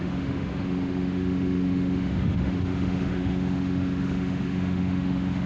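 A motor boat's engine drones steadily across the water as the boat pushes against a strong sea current. A brief thump comes about two and a half seconds in.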